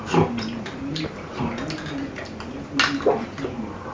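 Metal spoons clinking and scraping inside cans of creamed corn as two people eat quickly, with two sharper clinks about half a second in and near the end. A faint wavering hum runs underneath.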